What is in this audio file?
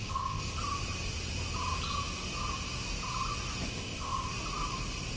Sound of Jungle
Early morning sound in a coffee estate.
birds, field-recording, forest, jungle